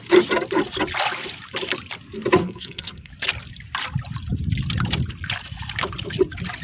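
Sea water splashing and lapping against a small outrigger boat's hull and float in short, uneven splashes, with a low rumble around the middle.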